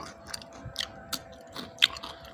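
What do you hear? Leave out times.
A person chewing a meal of rice and roti close to the microphone, with frequent sharp, wet mouth clicks and smacks at an irregular pace.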